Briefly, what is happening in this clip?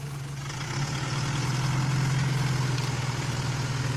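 Mitsubishi Triton 4x4 ute's engine running at low, steady revs as it crawls over rocks and sand.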